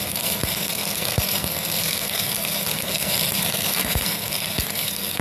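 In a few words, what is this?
welding arc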